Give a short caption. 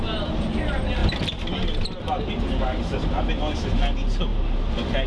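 Cabin sound of a New Flyer D40LF transit bus under way, its Cummins ISL diesel engine and Allison B-400R automatic transmission running with steady road rumble.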